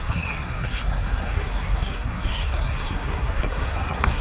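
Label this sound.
bird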